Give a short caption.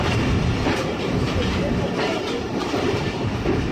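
Passenger coach of the Karakoram Express rolling slowly into a station, heard from its open door: a steady rumble with irregular clicks of the wheels over the rails, slowing as the train draws up to a stop.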